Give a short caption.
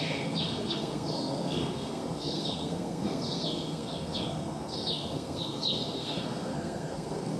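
Small birds chirping in short, quick falling notes, again and again.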